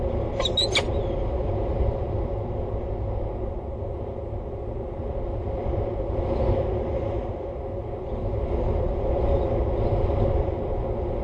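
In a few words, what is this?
wind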